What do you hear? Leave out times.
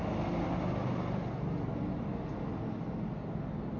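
Street traffic.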